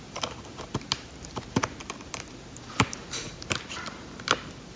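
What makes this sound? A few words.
cat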